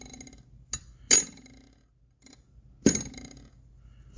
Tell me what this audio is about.
Sound effects > Objects / House appliances
A knife twang.